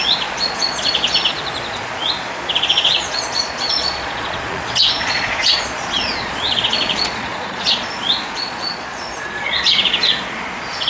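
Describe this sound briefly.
Young blue tits calling.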